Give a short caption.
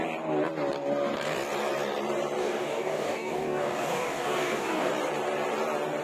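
Several motorcycle and small-car engines running and revving together as they circle the wall of a wooden well-of-death drum. Their pitches overlap and keep rising and falling.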